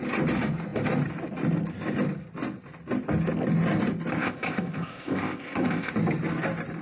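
Plastic flush siphon knocking, clicking and scraping against the cistern parts as it is worked by hand back into place, in irregular handling noises.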